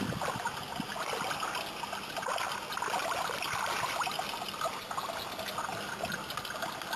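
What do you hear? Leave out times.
Water trickling steadily in a small garden pond.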